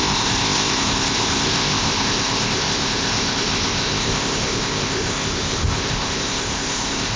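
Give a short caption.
Fire hose streaming water onto a garbage truck fire under pump pressure: a steady, loud rushing noise with constant whines over it, unchanged throughout.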